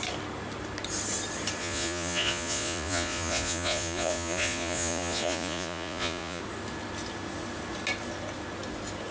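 A spoon clinking and scraping against a dish: scattered light taps and clicks, busiest in the middle, while the freshly ground biscuit powder is handled. A faint steady hum runs underneath.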